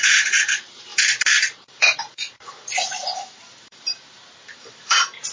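Brandy poured from a bottle into a bar jigger and shaker in short splashing pours, with a few sharp clinks of glass and metal bar tools; the loudest is a single sharp clink a little before the end.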